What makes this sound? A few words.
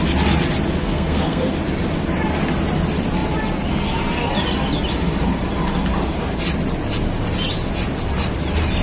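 rustling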